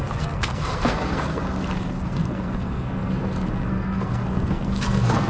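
Kayak paddle strokes dipping and splashing in lake water, with wind rumbling on the microphone. A low steady hum runs through the middle few seconds.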